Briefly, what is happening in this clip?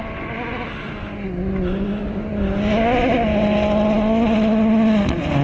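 Ford Fiesta RRC rally car's engine revving hard on a sand and gravel stage, its pitch rising and falling with throttle and gear changes.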